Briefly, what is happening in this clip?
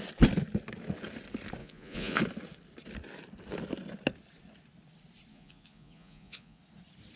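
Paper bag crinkling and rustling as hands dig into it, with a few sharp knocks, over faint background voices.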